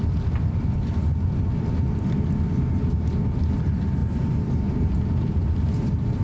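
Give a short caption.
Cabin noise of an Airbus A350-900 taxiing, heard from inside the cabin: a steady low rumble from its Rolls-Royce Trent XWB engines at taxi power, with a thin steady whine above it.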